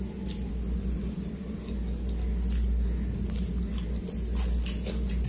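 Close-miked eating sounds: fingers mixing rice and curry on a plate and wet chewing, heard as scattered short clicks and squishes, over a steady low hum.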